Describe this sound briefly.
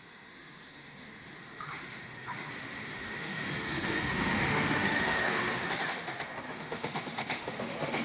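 Passenger train passing through the station at speed: a rising rush of noise as it approaches.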